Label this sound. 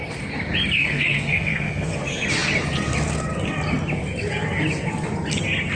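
bird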